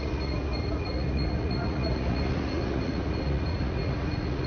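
Electric tram running on rails: a steady rumble of wheels on track with a constant electric hum and a high, pulsing whine.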